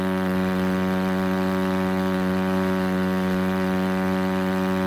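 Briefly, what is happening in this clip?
SSR 110 pit bike's single-cylinder four-stroke engine held at a steady, unchanging pitch under throttle while the rear tire spins on the asphalt in a stationary burnout.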